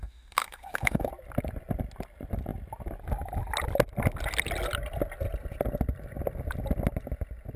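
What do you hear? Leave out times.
Water churning and gurgling around a submerged camera.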